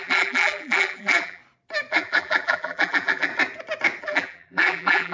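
Nose Dive double-reed duck call blown as hen quacks: a string of quacks, then a fast run of short clipped notes, then a few louder quacks near the end.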